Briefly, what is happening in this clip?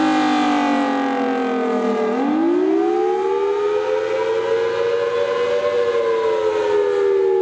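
Federal Signal Thunderbolt 1003 outdoor warning siren sounding the attack signal.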